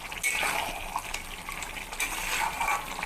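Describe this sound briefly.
A spatula stirring chicken curry in a metal pot, scraping and knocking irregularly against the pot's sides, over a steady sizzle of the cooking.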